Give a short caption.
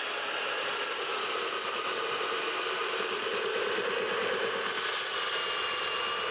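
Cordless belt sander running steadily under load, sanding the edge of a curved deck board down to a drawn line. It makes one continuous grinding noise with a faint steady motor whine.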